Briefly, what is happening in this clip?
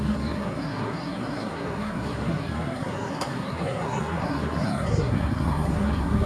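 Small birds chirping over and over above a steady distant rumble of a Boeing 787's jet engines.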